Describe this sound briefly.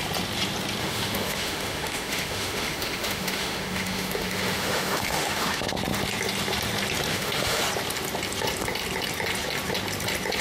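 A cat lapping water from a round floor vase: faint, rapid wet licks of the tongue at the water's surface.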